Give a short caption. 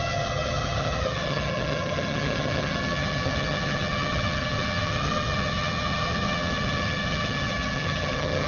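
FPV drone's electric motors and propellers whining steadily over a rushing noise.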